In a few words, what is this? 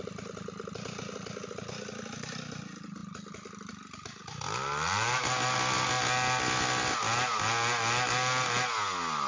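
chainsaw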